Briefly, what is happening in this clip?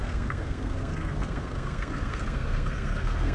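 Outdoor city street ambience.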